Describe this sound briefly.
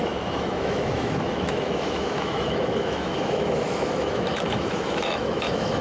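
Steady mechanical drone of engines across the water.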